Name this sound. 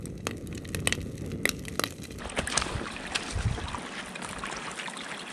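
stream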